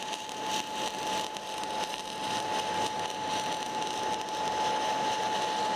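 MIG/MAG welding arc from a 500-amp semiautomatic welder running a steady bead on thick steel at high current: an even crackling hiss, with a thin steady whine underneath.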